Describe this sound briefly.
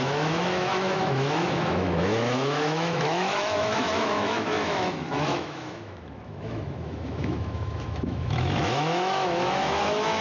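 Rail buggy's supercharged Ecotec four-cylinder engine revving hard under load on a rocky hill climb, its pitch swinging up and down in quick repeated surges.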